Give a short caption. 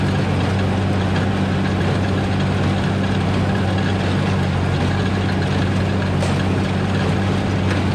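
Case IH Maxxum 5140 tractor's diesel engine running steadily under load, driving a New Holland 570 small square baler.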